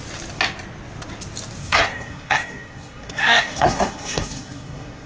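Tarot cards being laid down on a tabletop and the deck handled: a handful of short taps, slides and rustles, the louder ones about two and three and a half seconds in.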